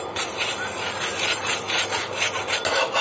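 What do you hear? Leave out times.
Flat spatula scraping and tapping on a nonstick tawa while ghee is spread over a stuffed paratha and the paratha is turned.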